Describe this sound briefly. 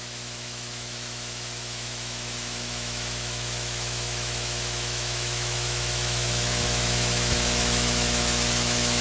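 Steady electrical mains hum with static hiss that slowly grows louder; no race engines or crowd are heard.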